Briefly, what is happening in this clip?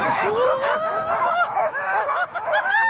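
A team of harnessed sled dogs yelping, barking and whining all together in excitement as the run gets under way: many overlapping high cries, some short and some long and rising.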